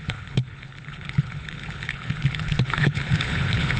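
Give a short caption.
Snowboard riding through fresh powder, with wind rushing over the camera.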